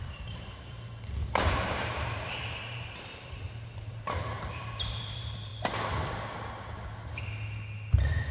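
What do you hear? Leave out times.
Badminton rally.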